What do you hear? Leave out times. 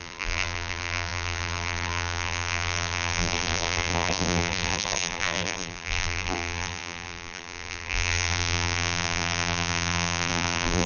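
Tractor engine running under load as its loader pushes into a wooden shed, its pitch rising and falling.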